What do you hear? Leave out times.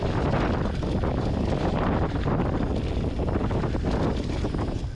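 Wind buffeting the camera microphone, with tyre roar on a dirt trail and knocks and rattles from a mountain bike riding fast downhill.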